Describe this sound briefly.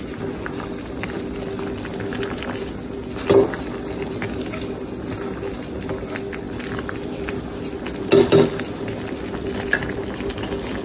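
Pot of creamy chicken-and-fusilli broth bubbling steadily at a boil while being stirred.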